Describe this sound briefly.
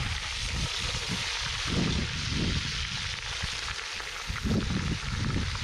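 Pieces of young goat meat sizzling as they fry in oil in a metal pot, a steady hiss. Irregular low rumbling runs underneath.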